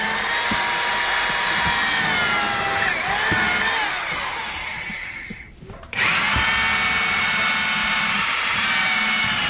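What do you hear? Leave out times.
Corded drill with a masonry bit and countersink boring four holes through compressed fibre-cement sheet flooring.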